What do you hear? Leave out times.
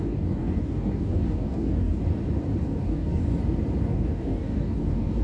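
Steady low rumble of an Airbus A320ceo's cabin on final approach: its engines and the rushing airflow past the fuselage, with a faint steady tone above it.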